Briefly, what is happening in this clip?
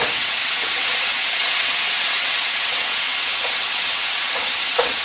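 Ground beef sizzling as it browns in a cast-iron skillet, stirred with a wooden spoon that scrapes and knocks against the pan now and then.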